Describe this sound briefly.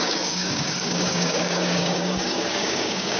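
Graham Farish N gauge LNER Class B1 model steam locomotive running along the track.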